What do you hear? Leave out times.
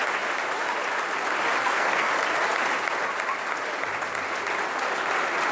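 A large congregation applauding: many people clapping at once, steady and continuous.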